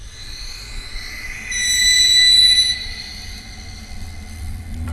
Sound effects > Other
Bowing metal stairs with cello bow 3
Bowing the metal part of the staircase in our apartment building. It's very resonant and creepy.